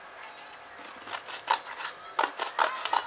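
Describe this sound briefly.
Scissors snipping through two layers of folded thin card (about 200-micron A4): a string of short, crisp cuts at an irregular pace.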